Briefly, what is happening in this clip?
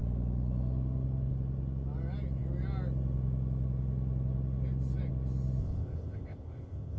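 Heavy truck's Cat diesel engine running at low speed, heard from inside the cab as the truck creeps along. Its note changes a few times.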